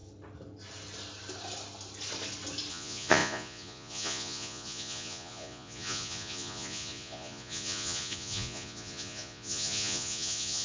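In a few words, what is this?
water tap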